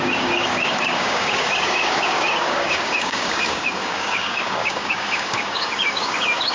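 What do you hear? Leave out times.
Small birds chirping in quick runs of short, high chirps over a steady background rush. A few sharp clicks come through.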